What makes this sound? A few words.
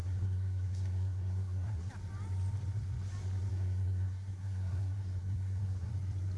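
outboard motor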